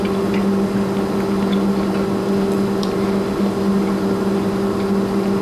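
Steady low electrical hum with a few faint short clicks, the sharpest near the end, as someone quietly chews and handles a fork over a plastic food container.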